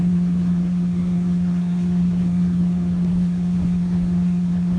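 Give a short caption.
Jet boat's engine and water-jet drive running at a steady cruising speed, heard from on board: a loud, even drone with one steady low hum that holds its pitch throughout.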